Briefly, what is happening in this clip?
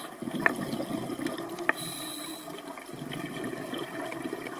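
Scuba diver breathing through a regulator underwater.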